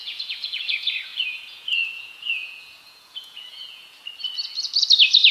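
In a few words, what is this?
bird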